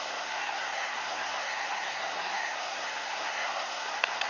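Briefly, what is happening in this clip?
Steady hiss of steam from standing steam locomotive No. 461, a 2-6-0.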